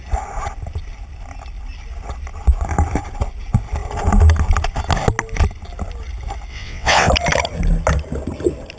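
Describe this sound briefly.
Water sloshing and splashing against a handheld camera.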